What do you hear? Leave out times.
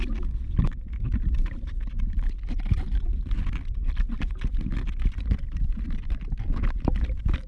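Water balloons shifting, sloshing and knocking against a GoPro camera packed among them inside a Wubble ball: a dense run of knocks over a heavy rumble of handling noise.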